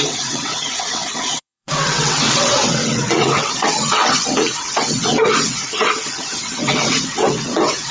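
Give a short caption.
A metal spoon clinking and scraping against a cooking pot as food is stirred.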